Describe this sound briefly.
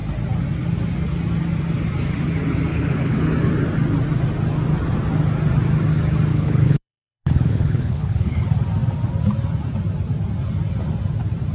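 A steady low motor drone, like an engine idling, with a constant thin high whine over it.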